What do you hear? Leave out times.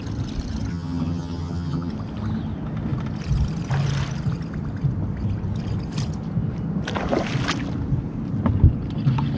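Sounds aboard a fishing kayak on a lake.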